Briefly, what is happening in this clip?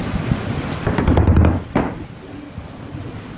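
Pine slats being knocked down into glued mortises in a pine rail: sharp wooden knocks.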